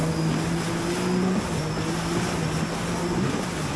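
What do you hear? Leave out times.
Jet ski engine running under way, its note held steady for stretches and repeatedly dropping and climbing back as the throttle is eased and opened.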